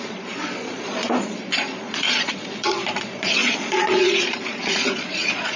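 Stainless-steel ladle stirring thin sago (sabudana) batter in a steel pot, scraping and clinking against the metal, starting about half a second in. A few clinks ring out briefly about two and a half and three and a half seconds in.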